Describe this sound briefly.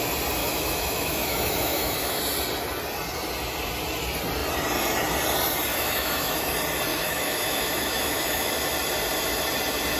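Brazing torch flame hissing steadily while a copper joint on a refrigeration solenoid valve is brazed.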